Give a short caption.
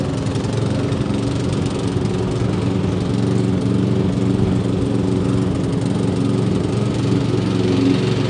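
Hayter Spirit 41 petrol lawnmower engine running steadily while cutting grass, with no revving up and down now that a new carburettor seal ring has been fitted. It grows fainter as the mower is pushed away.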